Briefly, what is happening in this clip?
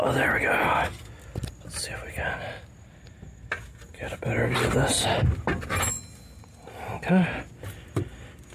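Lug nuts being spun off a car's alloy wheel by hand, with light metallic clicks and clinks, and a few loud knocks and thuds as the wheel is handled and pulled off the hub.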